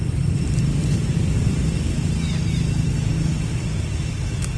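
A steady low rumble, with a few faint, short, high chirps over it.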